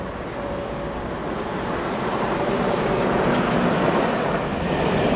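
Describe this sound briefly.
ÖBB class 1144 electric locomotive hauling an Intercity train of coaches past at speed: the rumble of wheels on rail builds steadily, is loudest in the later part as the train goes by.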